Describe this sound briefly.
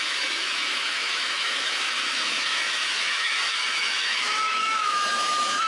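Sound decoder of an HO-scale DRG Class 44 (BR 44) model steam locomotive playing steam hiss and chuffing through the model's small loudspeaker as it runs.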